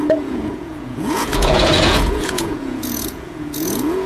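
Car engine revving over and over, its pitch rising and falling. There is a sharp click just after the start, a loud rush of noise about two seconds in, and short hissing bursts near the end.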